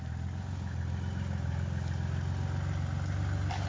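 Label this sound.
car engine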